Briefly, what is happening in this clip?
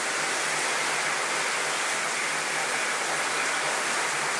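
Gentle rain shower falling steadily on a cruise ship's mostly metal balcony and railing, a dense patter of drops that rattles around the metal.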